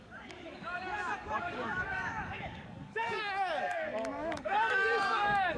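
Several voices shouting and calling out at once on a playing field, getting louder about two and a half seconds in.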